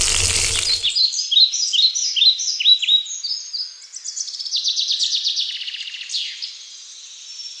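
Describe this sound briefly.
Salmon frying in oil in a carbon steel skillet over campfire coals: a steady sizzle with crackles.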